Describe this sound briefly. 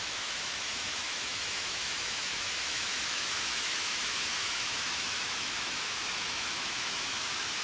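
Waterfall of about 75 metres: a loud, steady rush of falling water.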